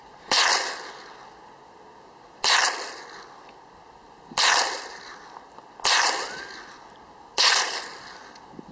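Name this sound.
rifle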